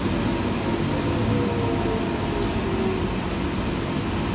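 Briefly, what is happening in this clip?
A London Underground 1992 Stock train braking into a station, heard from inside the carriage: a steady rumble of wheels on the track, with a motor whine that falls slowly in pitch as the train slows.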